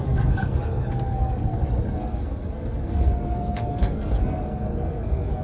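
Inside a moving electric trolleybus: a steady low rumble of the ride, with a faint motor whine that slides slowly down in pitch and then holds. A few light rattles and clicks.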